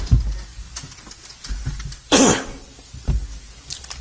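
A single loud cough about two and a half seconds in, with a few faint knocks and low room rumble around it.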